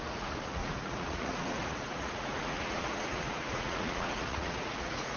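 Steady rush of sea surf washing onto a sandy beach, with wind buffeting the microphone underneath.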